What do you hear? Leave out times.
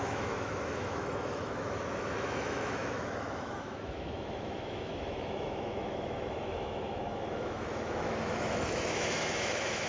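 ZMAJ 170RM combine harvesting corn with a six-row Geringhoff Rota Disc header.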